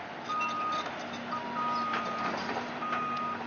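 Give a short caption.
Kobelco excavator's diesel engine running steadily.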